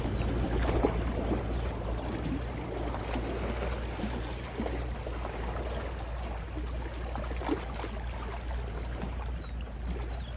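Small lake waves lapping and splashing irregularly against the rocky shoreline, over a steady low rumble.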